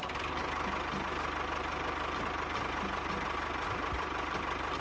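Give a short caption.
A tractor engine running steadily with a fast, even chugging knock.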